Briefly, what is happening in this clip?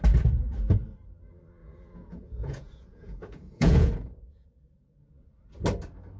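Van's rear cargo doors and loaded gear banging.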